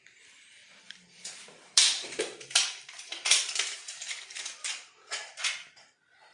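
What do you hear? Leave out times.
Batteries and a gas geyser's plastic battery box clicking and knocking as new cells are handled and fitted.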